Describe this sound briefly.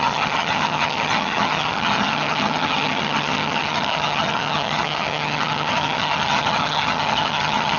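Harley-Davidson Forty-Eight's 1200 cc air-cooled V-twin idling steadily.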